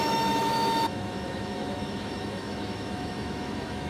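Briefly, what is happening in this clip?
Turboprop engines of an MC-130J Commando II heard from inside its cargo hold: a steady drone with several held tones.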